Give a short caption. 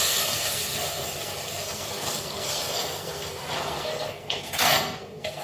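A spatula clatters and scrapes against a cooking pot as ground spice paste is stir-fried.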